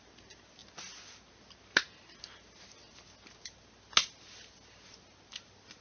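Hands striking together while signing in ASL: two sharp slaps about two and four seconds in, with a brief rustle and faint clicks between them over quiet room tone.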